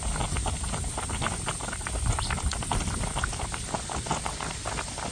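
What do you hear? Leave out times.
A pot of fish, chilies and herbs boiling in water, bubbles popping in a quick, irregular patter of small clicks over a low rumble.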